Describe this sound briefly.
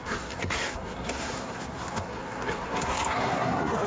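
Scattered light clicks and rustles of wiring being zip-tied along the car's headliner.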